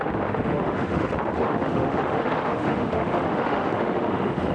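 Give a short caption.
Wind rushing over the camera microphone on a moving motorcycle, a steady loud roar with the Yamaha YBR 125's single-cylinder engine and road noise running underneath.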